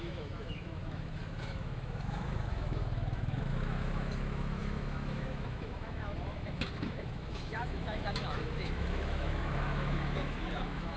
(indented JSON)
{
  "title": "南機場夜市, Wanhua Dist. - Walking in the night market",
  "date": "2017-04-28 16:58:00",
  "description": "Walking in the night market, traffic sound",
  "latitude": "25.03",
  "longitude": "121.51",
  "altitude": "12",
  "timezone": "Asia/Taipei"
}